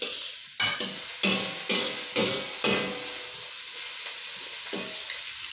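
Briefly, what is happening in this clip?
Shredded vegetables sizzling in a wok over a gas flame while a spatula stirs and tosses them, scraping and knocking against the wok.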